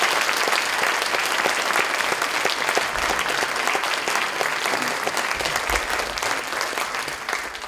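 Audience applauding, a dense steady clapping that eases slightly and then cuts off abruptly near the end.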